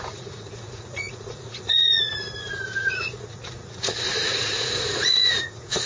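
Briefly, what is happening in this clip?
Four-week-old kittens mewing in high, thin cries, about five in all.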